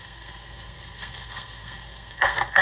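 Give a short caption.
Chef's knife slicing through a tomato on a bamboo cutting board: soft, faint cuts.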